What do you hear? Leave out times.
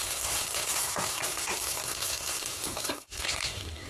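A wooden spatula scraping and stirring in a ceramic-coated frying pan, with a few light ringing clinks.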